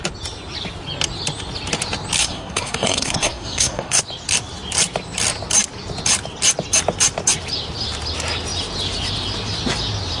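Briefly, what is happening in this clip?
Hand ratchet with an 8 mm socket clicking in quick runs as the bolts are backed out.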